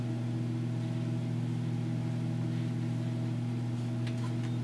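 Steady low hum with several overtones, unchanging room tone in a pause with no speech, with a few faint ticks about four seconds in.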